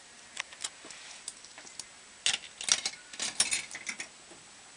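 Irregular light clicks and short metallic rattles in loose clusters: a few about half a second in, then a busier run of clicks in the second half before they stop.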